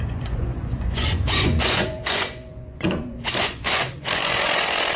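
A tool driving in the small screw that holds the brake rotor to the hub, in several short bursts and then a longer run of about a second near the end.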